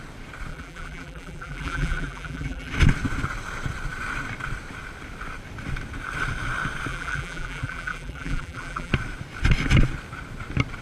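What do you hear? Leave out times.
Skis hissing and scraping over snow during a downhill run, with wind on the microphone.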